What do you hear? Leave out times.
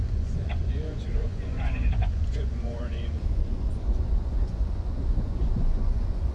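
Amtrak passenger train running, heard from inside the coach: a steady low rumble.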